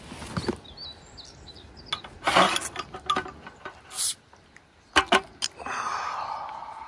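A bottle opener prying the crown cap off a glass beer bottle: two sharp metal clicks as the cap lets go, then a short hiss as the beer's gas escapes. Birds chirp faintly in the background.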